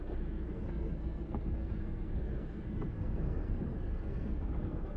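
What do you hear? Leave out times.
Engine and road rumble of a slow-moving vehicle, heard from on board.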